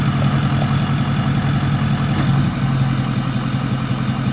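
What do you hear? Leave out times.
Diesel truck engine running steadily with a low clatter.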